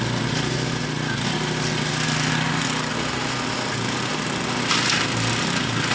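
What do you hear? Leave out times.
Ariens snowblower's gas engine running steadily as it clears snow. It is a little fainter as the machine moves away.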